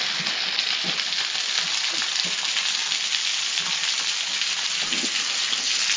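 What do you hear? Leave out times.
Thin waterfall pouring from the rim of a sandstone bluff: a steady hiss of falling water spattering onto the rock and sand below, with a few faint taps.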